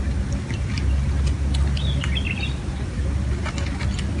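Outdoor background noise: a steady low rumble with scattered faint clicks, and a brief high chirp about two seconds in.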